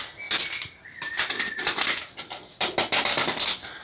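Paper sachet of vanilla flan powder rustling and crinkling as it is opened and shaken out over an aluminium saucepan, with a string of short, irregular clicks and taps.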